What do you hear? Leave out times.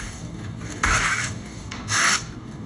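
Hand-stitching a pine needle coil: a few short, faint, dry rustling scrapes from the bundle of pine needles and the needle and thread being worked through the coil.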